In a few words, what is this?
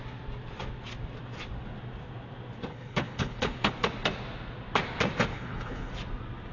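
sheet metal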